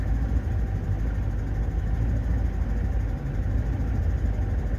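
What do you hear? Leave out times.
Small motorboat's engine running steadily at low cruising speed, a constant low drone with no change in pace; the boat runs fine at low speed.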